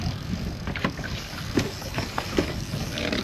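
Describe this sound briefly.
Wind rumbling on the microphone over small waves slapping a fibreglass bass boat's hull, with scattered light knocks and ticks from the deck and fishing gear.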